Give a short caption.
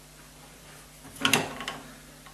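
Plastic dishwasher spray arm being turned and worked on its hub by hand.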